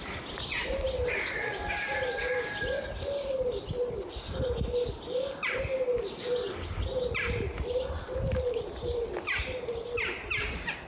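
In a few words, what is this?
bird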